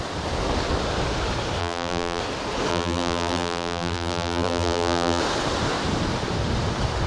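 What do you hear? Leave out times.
Sea waves breaking and washing over the boulders of a rock jetty, with wind buffeting the microphone.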